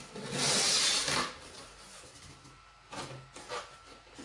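Cardboard box flaps being pulled open: a loud scraping rustle of cardboard about a second in, then a few short, quieter rustles and taps as hands reach into the box.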